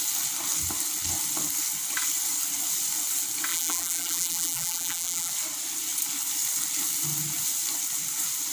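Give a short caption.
Chopped onions sizzling steadily as they fry in oil in a cast-iron pan, stirred and scraped with a wooden spatula, which gives a few light knocks against the pan.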